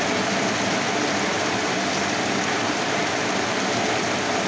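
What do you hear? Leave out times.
Steady rain falling and splashing on a wet street, an even, unbroken hiss with no letup.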